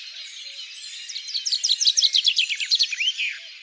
Unnamed Road, Colomieu, France - 19990502 0421 lac-arboriaz 00-21-47.055 00-45-12.666
19990502_0421_lac-arboriaz
tascam DAP1 (DAT), Micro Tellinga, logiciel samplitude 5.1